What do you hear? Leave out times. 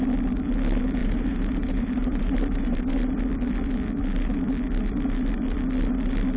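Steady, loud rumble of wind and road noise on the microphone of a camera riding on a moving bicycle, unchanged throughout.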